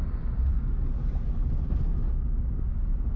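Volkswagen Gol being driven, heard from inside the cabin: a steady low rumble of engine and road noise.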